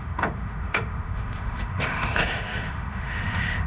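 A couple of light metallic clicks, then a faint scraping rub from about halfway through: a steel bolt being worked into the holes of a galvanized steel winch seat bracket.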